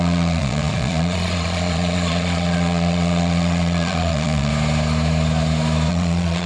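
Diesel engine of a loaded cargo truck running hard under load as it climbs a steep muddy slope. The engine note dips briefly, rises about a second in, then holds steady at high revs.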